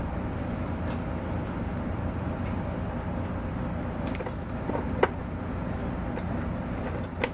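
Clicks and knocks of a 150cc go-kart carburetor and its hoses being worked loose by hand, over a steady low background rumble. The clicks come a few times in the second half, and the loudest is near the end.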